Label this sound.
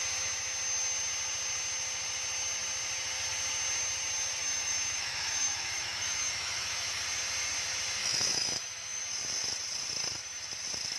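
electric grinder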